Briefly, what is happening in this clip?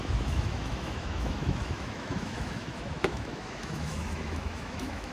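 Wind buffeting the microphone: an uneven, gusty low rumble.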